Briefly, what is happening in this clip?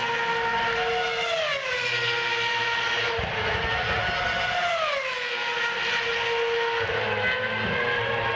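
Formula 1 cars' 2.4-litre V8 engines running at very high revs on track.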